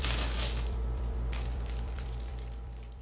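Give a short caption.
A plastic bag of small curtain-track runners and metal brackets with screws being handled, the parts clinking and rattling against each other with the bag crinkling.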